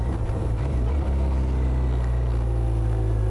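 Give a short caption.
BMW K1100LT motorcycle's inline four-cylinder engine running steadily while the bike is ridden.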